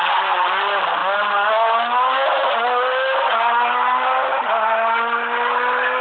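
Peugeot 207 S2000 rally car at full throttle as it passes close by, then pulling hard away through the gears. The engine note climbs and drops back at each of several upshifts, with each climb slower in the higher gears.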